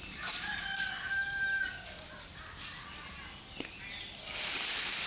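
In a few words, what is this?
rooster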